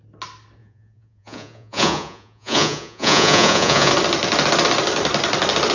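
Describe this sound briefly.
Air impact wrench hammering as it drives the screw of a BeadBuster XB-450 bead breaker down onto an ATV tire's bead. A few short blips first.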